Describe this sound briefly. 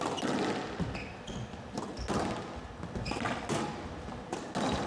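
Squash ball being struck back and forth in a rally.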